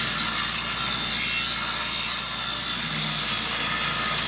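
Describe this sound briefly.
Large electric angle grinder grinding down built-up weld on the steel cutting edge of a backhoe bucket.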